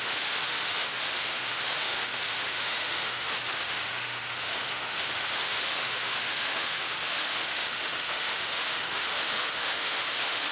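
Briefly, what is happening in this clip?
Steady hiss of wind and road noise from a vehicle on the move, with a steady low hum underneath.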